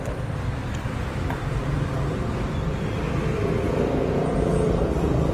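Street traffic: a motor vehicle's engine running as it passes, a steady low rumble that grows louder toward the end and eases off.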